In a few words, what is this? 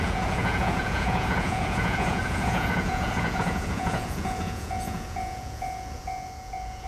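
train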